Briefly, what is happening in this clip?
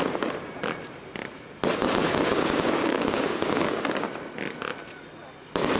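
Aerial fireworks shells bursting.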